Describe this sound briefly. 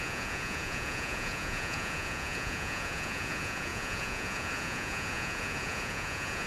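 Steady rush of a river riffle, water tumbling white over rock ledges.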